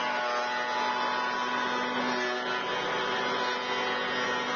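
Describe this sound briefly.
Elu DAH 176 combination woodworking machine running loud and steady with a high whine as its cutter block planes pine boards fed through the thicknesser.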